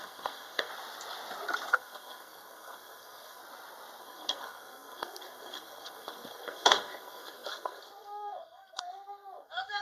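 Scattered light knocks and clicks, with one sharp loud crack about six and a half seconds in. Near the end a series of short rising-and-falling pitched tones begins.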